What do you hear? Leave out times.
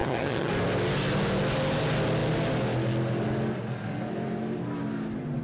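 Vintage 1966–1972 Trans-Am race cars' V8 engines, loud and revving up and down as several cars pass one after another.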